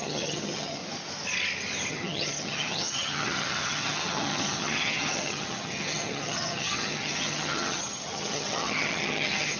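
Several 1/12-scale electric RC cars racing on a carpet track, their motors making high whines that rise and fall in pitch, overlapping one another as the cars accelerate and brake through the corners.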